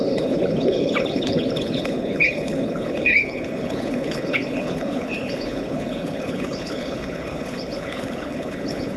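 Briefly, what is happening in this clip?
Paintbrush working acrylic paint across a stretched canvas: a steady soft scrubbing of bristles on the canvas weave.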